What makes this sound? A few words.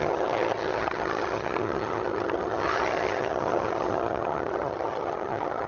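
skateboard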